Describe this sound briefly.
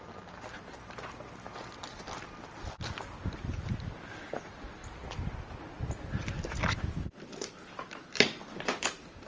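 Footsteps crunching and clattering over loose broken brick, plaster and wood debris, an irregular run of crunches and knocks.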